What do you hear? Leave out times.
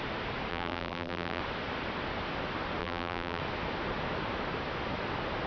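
A small unmanned aircraft flying overhead, its engine sound rising and falling as it passes.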